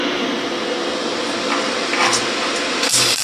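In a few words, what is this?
welder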